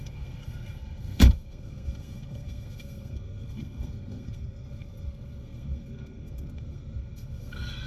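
A car door slammed shut once, about a second in, over the low, steady sound of the car's engine idling, heard from inside the cabin.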